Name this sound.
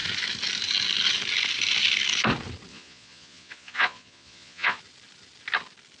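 hiss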